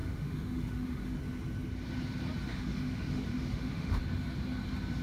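Steady cabin hum of a Boeing 737-700 standing at the gate, its air-conditioning and ventilation running, with a low droning tone underneath. One short thump a little past three and a half seconds in.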